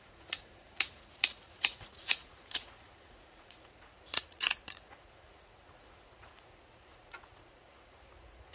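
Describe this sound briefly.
Stones and bricks clicking and knocking together as they are handled and set down: sharp, irregular knocks in small clusters.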